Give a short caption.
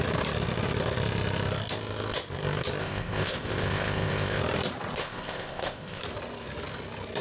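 Beyblade Burst tops Z Achilles and Archer Hercules spinning in a plastic stadium: a steady rattling whir from their tips on the floor, broken by many sharp clicks as the tops collide.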